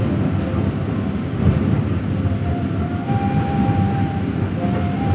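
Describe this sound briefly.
Passenger train running along the track, heard from inside the coach: a steady rumble of wheels and carriage.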